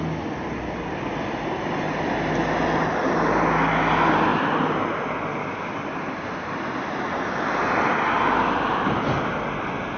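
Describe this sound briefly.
Fire trucks' diesel engines idling together, a steady low rumble.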